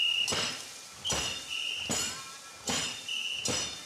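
Snake boat crew rowing in unison to a steady beat: a sharp stroke a little under a second apart, five or six times, each with a short shrill tone on top.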